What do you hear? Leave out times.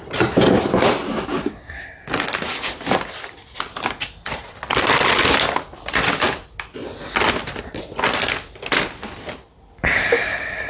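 Packaging being handled: a plastic bag crinkling and white foam end caps rubbing and knocking as an inverter is pulled from its cardboard box and unwrapped. Many short rustles and knocks.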